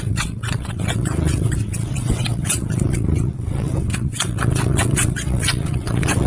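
Tabby kitten gnawing on a person's finger right at the microphone: rapid, irregular wet clicking and crunching of small teeth over a steady low rumble.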